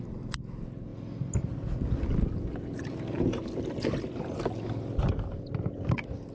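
Steady motor hum aboard a bass boat, with scattered knocks and clicks from handling on deck.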